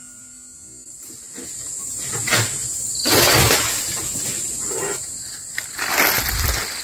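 Crunching, rustling steps through dry leaf litter come in several short bursts. Under them runs a steady, high-pitched night insect trill.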